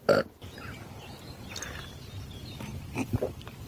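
A single short burp about a third of a second in, from a man who has just drunk a fizzy black-cherry soda, followed by a low steady rumble.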